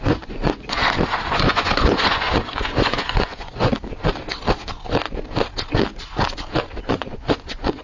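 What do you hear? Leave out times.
Hard crushed ice being crunched between the teeth, close to a clip-on microphone.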